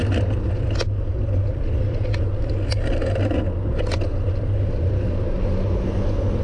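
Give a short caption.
Riding a bicycle along a road shoulder: a steady low rumble of wind on the bike-mounted camera's microphone, with road traffic and scattered clicks and rattles from the bike.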